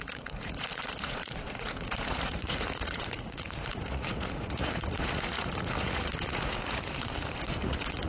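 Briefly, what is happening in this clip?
Strong blizzard wind gusting and buffeting the microphone, with a low rumble and crackle.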